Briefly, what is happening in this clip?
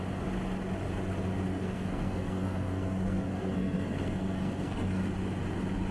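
Kubota rice combine harvester running steadily while cutting and threshing standing rice: a continuous low engine hum under a broad, even mechanical noise.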